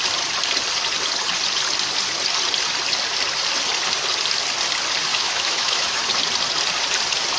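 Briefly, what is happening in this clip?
Shallow rocky stream running steadily.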